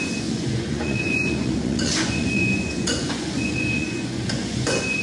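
Long metal utensil scraping and knocking against a large metal cooking pan as food is stirred and turned, roughly once a second. Each strike leaves a short high metallic ring, over a steady low hiss.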